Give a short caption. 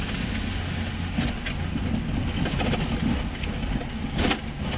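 Motor vehicle engine running with a steady low rumble while moving slowly, heard from on board.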